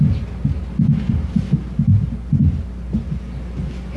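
Irregular soft low thumps and bumps, several a second, fading out shortly before the end.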